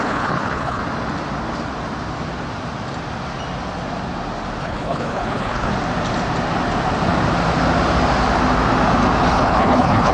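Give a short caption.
Street traffic.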